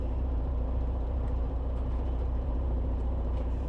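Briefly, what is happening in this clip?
Heavy-truck diesel engine of a 2016 Freightliner Cascadia idling steadily, with a few faint clicks from the cab.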